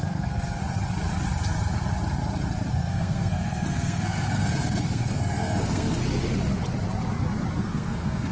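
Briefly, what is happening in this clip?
Road traffic: engines of passing vehicles, a steady low rumble with no break.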